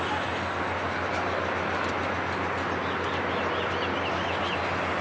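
Steady rumble of a train on the tracks below a station footbridge. About three seconds in, a bird gives a rapid run of high chirps.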